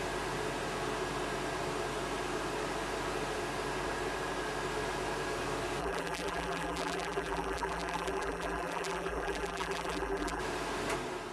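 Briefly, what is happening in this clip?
Wall-mounted electric hot-air dryer blowing steadily, a fan rush with a constant motor hum, drying a bird's washed plumage.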